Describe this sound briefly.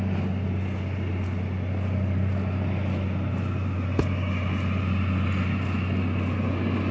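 Tractor engine running at a steady speed: a low, even drone.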